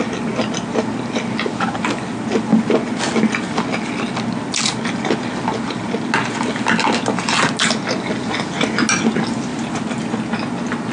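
A person chewing and biting fried shrimp, with scattered short, sharp clicks through the chewing, and a metal fork working on a plate of fried fish.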